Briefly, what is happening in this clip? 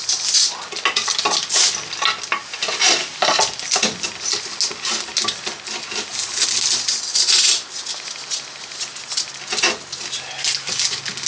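Tape pulled off a roll in short rasping strips and wrapped round a brass tube, with irregular clicks, taps and clinks as the taped part is handled against a wooden board and the metal of the lathe.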